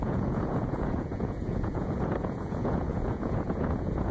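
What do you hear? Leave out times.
Steady wind buffeting the microphone of a camera riding on a moving freight train, mixed with the train's running noise.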